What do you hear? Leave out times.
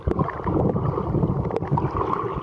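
Muffled underwater water noise picked up by a submerged camera: a steady wash with gurgling.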